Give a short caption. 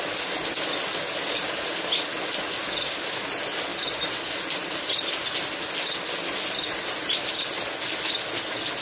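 Steady hiss of rain falling into an aviary, with short high chirps from small birds scattered throughout.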